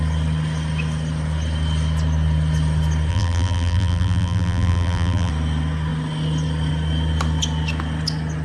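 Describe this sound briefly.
Steady low outdoor rumble.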